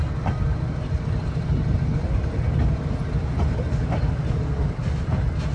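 Metre-gauge passenger coaches rolling slowly past on the adjacent track: a steady low rumble with a few faint clicks and knocks scattered through it.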